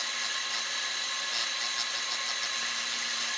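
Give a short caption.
Belt grinder running with a steady high whine and hiss, a wooden axe handle pressed against the sanding belt in spells that make it louder and rougher.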